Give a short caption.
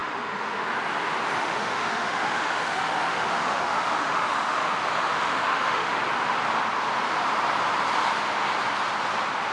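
Avro RJ100's four Honeywell LF507 turbofans at take-off power during the take-off roll: a steady jet roar that swells and eases slowly.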